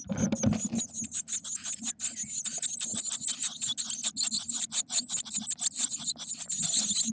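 Eurasian blue tit nestlings begging for food, a dense rapid chatter of high-pitched calls that starts abruptly and keeps on as the parent feeds them. A steady low hum runs underneath.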